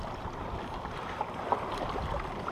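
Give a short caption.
River water lapping and splashing at a rocky bank, with a hooked zander splashing at the surface as it is drawn toward a landing net.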